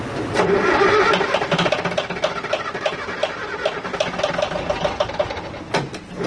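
Bobcat 825 skid steer engine cranking on the starter after a shot of ether, a fast even beat that fires unevenly and almost catches, then stops about five and a half seconds in.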